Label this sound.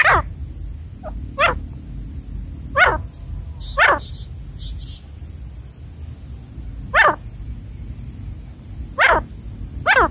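francolin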